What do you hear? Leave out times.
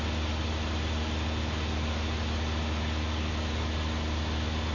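Cessna 172S's four-cylinder Lycoming engine and propeller droning steadily at constant power, heard inside the cabin.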